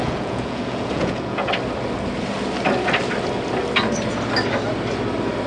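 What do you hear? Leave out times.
A party boat's motor hums steadily, with wind buffeting the microphone. Scattered short clicks and knocks sound throughout.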